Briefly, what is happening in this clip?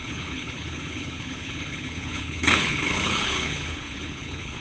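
Dirt bike engines idling.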